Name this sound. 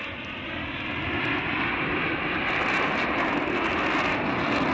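jet aircraft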